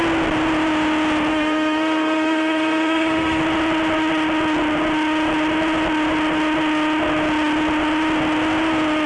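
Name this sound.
quadcopter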